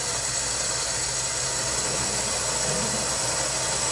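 Water rushing through freshly plumbed supply lines and a water softener's bypass valve as the main water is turned on slowly: a steady hiss as the lines fill and flush.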